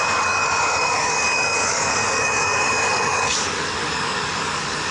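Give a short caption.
Vacuum loader conveying corn powder, its suction motor running with a steady rush and a thin high whine.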